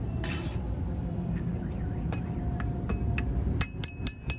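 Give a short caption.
Small hand hammer tapping a cast metal water pump impeller held in tongs, giving sharp, ringing metallic clinks.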